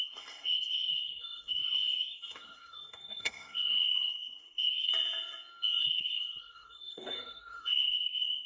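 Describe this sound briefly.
Fire alarm notification appliances sounding in the code-3 temporal pattern.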